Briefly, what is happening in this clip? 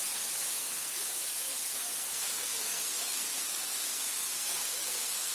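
Tiffany Falls, a tall waterfall, pouring down a rock face onto the rocks below: a steady rush of falling water, strong in the high pitches with little low rumble.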